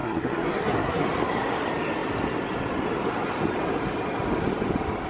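Steady engine, tyre and wind noise heard from aboard a moving vehicle on a wet road.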